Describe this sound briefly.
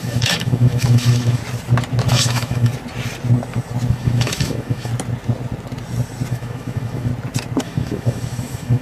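Groceries being handled and set down on a stainless steel counter.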